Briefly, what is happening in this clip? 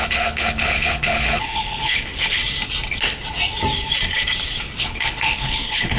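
Brass bore brush on a cleaning rod scrubbing back and forth inside a 9mm pistol barrel.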